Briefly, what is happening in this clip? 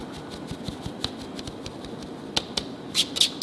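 Philips electric hand mixer whipping egg whites toward stiff peaks.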